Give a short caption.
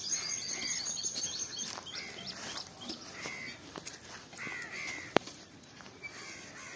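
Birds calling over and over.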